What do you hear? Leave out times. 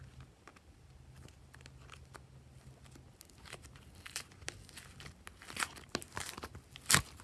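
Soft coloured clay being peeled from a plastic case and squeezed by hand.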